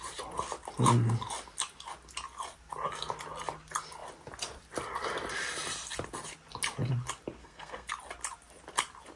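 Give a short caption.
A person chewing baby back ribs close to the microphone, with many small wet mouth clicks and smacks.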